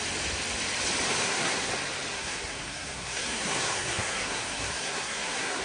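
Sea surf washing on the shore, one wave swelling about a second in and easing off around three seconds.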